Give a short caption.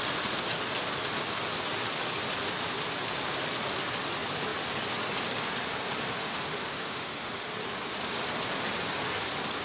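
Heavy rain falling steadily, pouring off a corrugated sheet roof edge and splashing onto a flooded concrete yard.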